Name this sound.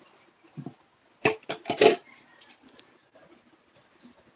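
whisk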